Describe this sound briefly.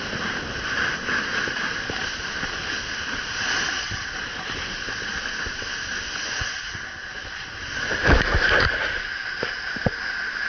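Steady rushing and scraping of a snowboard sliding over packed snow, mixed with wind over an action camera's microphone.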